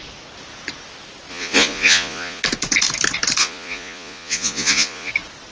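Typing on a computer keyboard: about three short runs of quick key clicks with brief pauses between them.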